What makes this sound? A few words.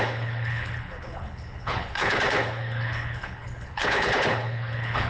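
submachine gun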